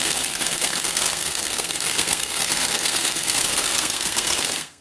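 Lego Technic tracked vehicle running: electric motors whirring and plastic gears and tracks clattering in a dense, rapid stream of clicks, which stops suddenly near the end.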